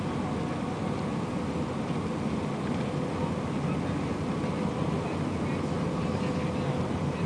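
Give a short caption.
Airbus A320 cabin noise on final approach: the steady rush of engines and airflow, with a faint steady hum.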